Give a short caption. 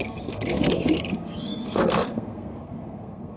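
Irregular thumps and crackles right at the phone's microphone from footsteps on the grass beside it.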